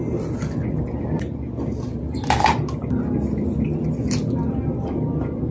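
A person biting into and chewing a raw green mango, with one loud crisp bite about two and a half seconds in and a few smaller clicks of chewing, over a steady low hum.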